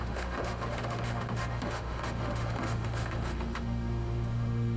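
Ratcheting box-end wrench clicking in quick, even strokes as it works an 8 mm bolt, about three to four clicks a second, stopping about two-thirds of the way through.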